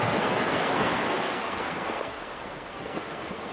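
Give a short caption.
Sea waves breaking and washing up onto a sandy beach.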